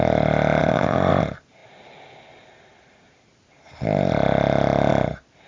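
A person snoring: two long, pitched snores about four seconds apart, each lasting about a second and a half, with soft breath noise between them.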